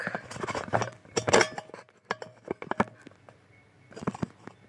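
Things being handled on a kitchen counter: a run of irregular knocks, clinks and rustles, busiest in the first two seconds, then a few scattered knocks.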